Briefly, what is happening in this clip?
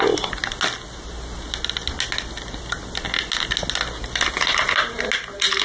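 Clear plastic blister pack of a toy figure crinkling and clicking as hands pull it open.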